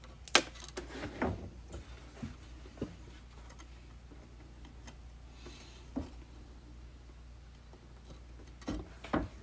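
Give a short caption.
Scattered knocks and plastic clicks of hands working a zip tie through a hole in a hollow plastic laundry jug, with a wooden paint stick bumping against it, over a low steady hum.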